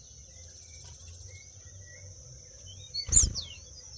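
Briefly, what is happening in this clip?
Wild birds chirping and calling at intervals in a garden over a steady high insect drone.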